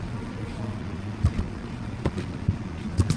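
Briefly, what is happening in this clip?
A footvolley ball struck again and again in a passing drill: about eight sharp thuds at uneven intervals.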